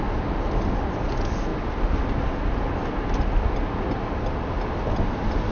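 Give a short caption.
Steady low road and engine noise inside a car's cabin while driving at freeway speed.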